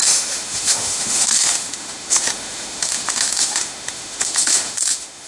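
Slatted wooden crate being handled and opened by hand: irregular scraping, knocking and rustling in short bursts, one or two a second.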